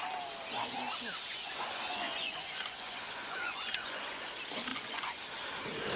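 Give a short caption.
Grassland ambience: many short bird chirps and calls over a steady high insect drone, with two sharp clicks.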